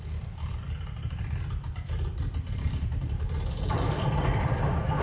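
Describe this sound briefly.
Soundtrack of an abstract video installation: a low rumbling drone that swells in level.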